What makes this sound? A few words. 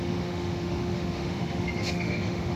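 ambience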